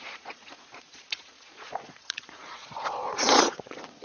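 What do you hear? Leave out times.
Close-miked eating: chewing and mouth clicks with small utensil taps.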